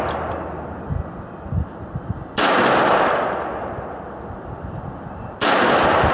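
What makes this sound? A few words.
revolver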